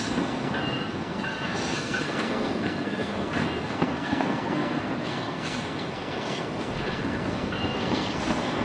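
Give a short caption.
Union Pacific double-stack intermodal freight train rolling past: a steady heavy rumble of the well cars with wheel clatter over the rail joints. A faint high steady whine runs through it, with brief sharper high-pitched squeals from the wheels now and then.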